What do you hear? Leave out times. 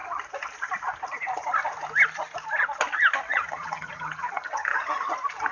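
A mixed flock of chickens and Muscovy ducks in a pen: continuous clucking and chirping from many birds at once.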